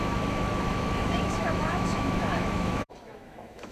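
Loud, steady mechanical hum with a constant high whine, like building air-conditioning equipment, with a few brief chirps over it. It cuts off abruptly about three seconds in, leaving the much quieter room tone of a large hall with a couple of faint knocks.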